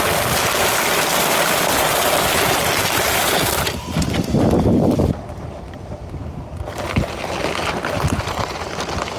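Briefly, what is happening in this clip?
Loose gravel crunching steadily under the aggressive-tread foam-filled tyres of a Quantum Stretto power wheelchair as it drives.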